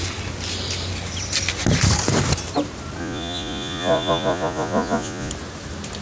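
A sharp knock about two seconds in, with brief rustling around it, then a broody hen gives a quick run of low clucks, about seven a second, starting about four seconds in.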